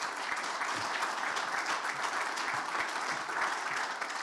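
A seated audience applauding, many hands clapping in a steady, dense patter.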